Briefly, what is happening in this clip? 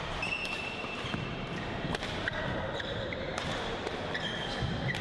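Badminton play on a sports hall court: rubber-soled shoes squeaking briefly on the court floor many times, mixed with sharp clicks of rackets striking the shuttlecock.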